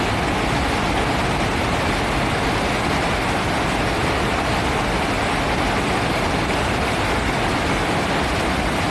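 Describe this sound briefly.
River water pouring over a low waterfall and churning into the pool below: a steady, even rush of white water.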